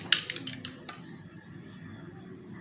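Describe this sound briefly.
Two eggs being beaten with a metal fork in a glass bowl.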